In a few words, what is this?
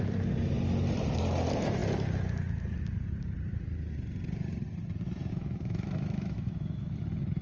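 ATV engine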